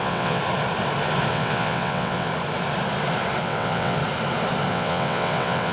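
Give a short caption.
Westland Sea King helicopter ground-running with its rotors turning, its twin Gnome turboshaft engines giving a steady loud whine over the rotor and engine noise, with a thin high tone held throughout.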